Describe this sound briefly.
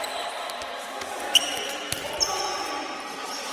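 Futsal ball being kicked and bouncing on a sports-hall floor, several sharp kicks ringing in the large hall, with players shouting throughout.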